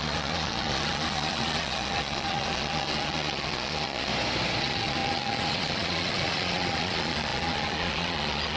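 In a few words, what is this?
diesel engine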